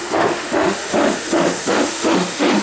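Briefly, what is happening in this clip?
Steam locomotive working hard as it pulls away.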